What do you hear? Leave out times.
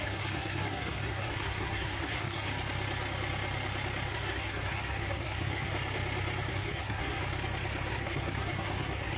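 Isuzu 6HE1 six-cylinder diesel engine of a 1998 Isuzu Forward truck idling steadily.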